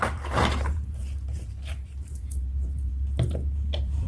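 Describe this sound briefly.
Hands handling small craft decorations on a work table.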